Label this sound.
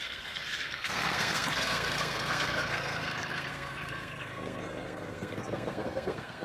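bicycle engine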